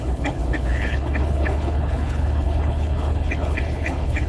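Mallard ducks quacking in quick runs of short calls, one run at the start and another near the end, over a steady low rumble.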